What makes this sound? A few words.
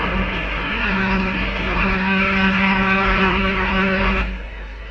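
ship horn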